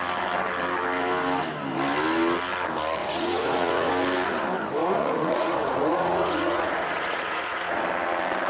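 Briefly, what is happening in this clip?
Sport motorcycle engine revving hard during stunt riding. The revs climb and drop back several times.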